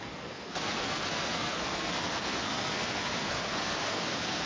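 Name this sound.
waterfall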